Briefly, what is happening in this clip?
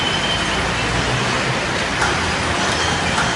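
Steady machinery noise from a robotic crate-palletizing cell and its roller conveyors, with a low hum that comes and goes and a few light clicks as the gripper handles a layer of plastic crates.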